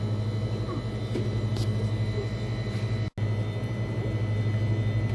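Steady low mechanical hum of store equipment, such as ventilation or refrigeration. It cuts out for an instant a little past halfway.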